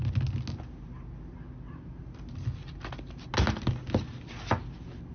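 Small art supplies and their paper packaging handled on a desk: a few light knocks and clicks as items are set down, with paper rustling. The loudest knock comes about three and a half seconds in.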